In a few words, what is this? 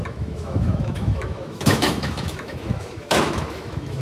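gym ambience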